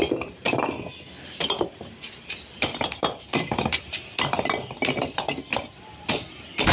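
Cemented bricks of a chicken-coop wall being kicked loose and knocked down: a run of irregular knocks and clinks as bricks strike one another and the floor. About six and a half seconds in, a sudden, very loud, harsh rush of noise starts.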